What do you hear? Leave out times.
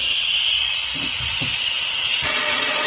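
Air-fed spray gun hissing as its long injection lance sprays Dinitrol wax inside a chassis rail.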